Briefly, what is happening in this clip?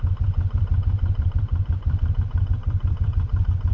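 Motorcycle engine idling.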